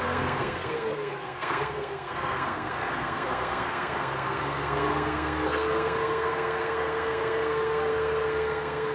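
Vintage single-deck bus's diesel engine pulling under way, heard from inside the saloon. The engine note rises, drops away about one and a half seconds in as at a gear change, then climbs again and holds steady.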